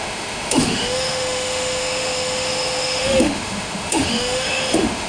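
Electric motor of a hydraulic power unit running in three bursts: a long run of about two and a half seconds, then two short ones under a second each, each starting with a click and a quick rise to a steady hum. This is the unit jogging the waterwheel's lifting arm.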